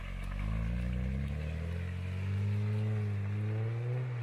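A 4WD's engine revving hard under load as it is sent at an off-road climb. Its pitch dips about a second in, then climbs steadily, and the sound cuts off suddenly near the end.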